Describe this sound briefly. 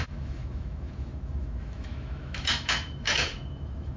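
Metal ironing board being unfolded and set up.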